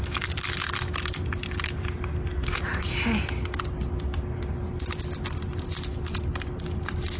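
Blind-box toy packaging being opened by hand: a run of quick crinkling and tearing crackles.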